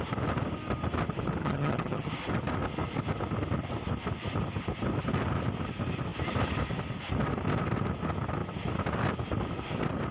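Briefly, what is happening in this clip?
MEMU electric train running at speed, heard from an open coach window: a steady rush of wheels on rail and passing air, with wind buffeting the microphone and a faint steady whine.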